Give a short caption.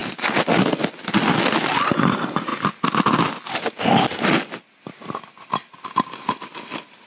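Close-miked eating.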